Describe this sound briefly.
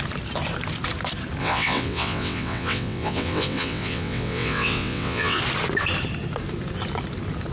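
Bare hands squishing and rubbing large raw fish roe sacs in a metal pan, with wet squelches and scattered sharp clicks, over birds chirping in the background.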